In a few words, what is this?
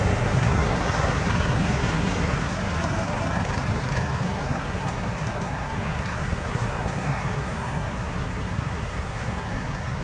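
traffic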